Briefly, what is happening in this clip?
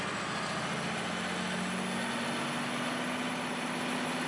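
1970 International Harvester 1456 tractor's turbocharged six-cylinder diesel running at a steady low speed.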